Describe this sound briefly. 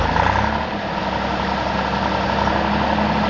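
Diesel skid-steer loader engine running and driving off.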